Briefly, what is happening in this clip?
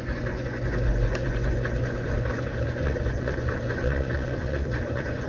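Electrolux LM13Q top-load washing machine spinning its tub at speed.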